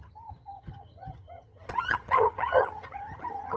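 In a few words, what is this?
baby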